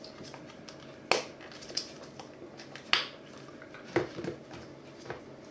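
Small plastic tub of body scrub being closed and handled: a few sharp clicks and taps of its plastic lid and body, the two loudest about a second and a half and two and a half seconds in.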